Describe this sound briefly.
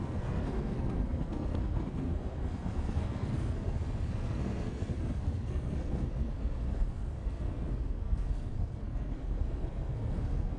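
Freight train cars rolling past at speed: tank cars, a covered hopper and autorack cars. A steady, loud rumble of steel wheels on the rails, with scattered clicks over the rail joints.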